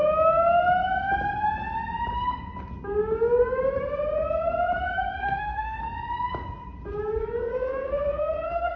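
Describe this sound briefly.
Building fire alarm evacuation system sounding its whoop tone.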